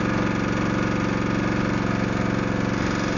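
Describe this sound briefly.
Small gasoline engine of a LeeBoy L150 crack sealer running steadily, driving the material pump while solvent is pumped out through the sealing wand into a bucket.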